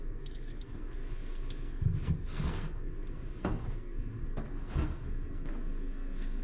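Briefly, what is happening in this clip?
Handling noises at a metal locker: rustling and a few soft knocks as slide slippers are pulled out and dropped to the floor, over a steady low hum. The firmest knock.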